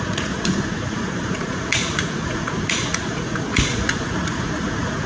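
A long-nosed utility lighter sparked three times at a Bunsen burner, about a second apart, each sharp trigger click followed by a fainter one.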